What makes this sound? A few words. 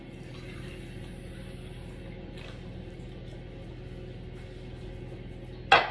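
talking button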